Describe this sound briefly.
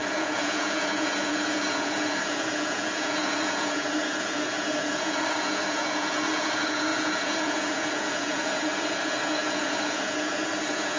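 Electric bench disc grinder running with a steady hum while a piece of amber is held against the spinning abrasive disc to grind it into shape.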